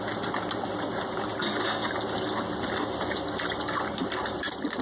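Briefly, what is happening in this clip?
Two German Shepherds playing, with scuffling and scattered short clicks and a few sharper knocks.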